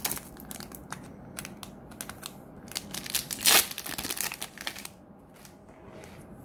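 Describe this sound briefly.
Foil trading-card booster pack wrapper crinkling and tearing open by hand.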